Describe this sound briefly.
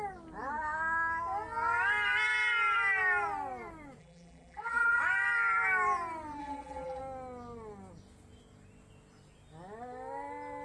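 Cats yowling in a face-off before a fight: a string of long, wavering threat howls that rise and fall in pitch, one after another with short pauses between.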